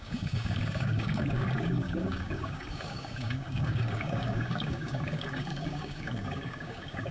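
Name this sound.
scuba bubbles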